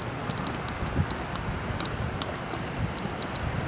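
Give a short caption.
A steady high-pitched insect chorus, with soft footsteps on pavement.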